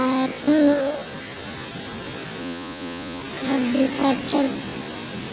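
Electric tattoo machine buzzing steadily as it works, with a man's voice speaking briefly over it near the start and again about three and a half seconds in.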